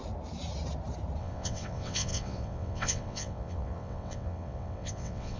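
Irregular sharp metallic clicks from spring hose clamp pliers being fitted to and worked on a coolant hose clamp, over a steady low background rumble.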